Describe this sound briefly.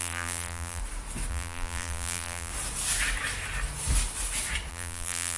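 Plastic-gloved hand tossing oiled, spiced cauliflower florets on a parchment-lined baking tray: irregular rustling and crinkling of the glove, baking paper and florets.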